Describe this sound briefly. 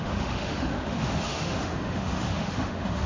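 Double-stack container freight train passing close by: the steel wheels of the well cars rumble steadily on the rails with a regular clacking over the rail joints.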